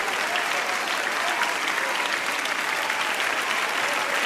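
Audience applauding steadily, a dense patter of many hands clapping, with a few faint voices calling out over it.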